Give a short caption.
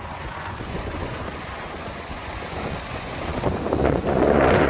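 Strong wind buffeting the phone's microphone as a low rumble, over the wash of rough Mediterranean surf breaking on the beach.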